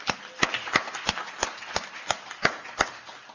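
Applause: a room of people clapping, with one nearby pair of hands clapping loudly and evenly about three times a second. The clapping dies away near the end.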